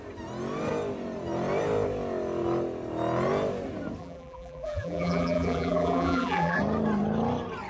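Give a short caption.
Car spinning donuts: the engine revs up and down over and over as the spinning tyres squeal and skid.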